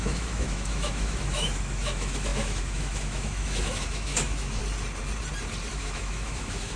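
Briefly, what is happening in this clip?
Old Ashok Leyland tractor-trailer truck driving on a rough dirt road, its diesel engine running with a steady low hum under constant road noise.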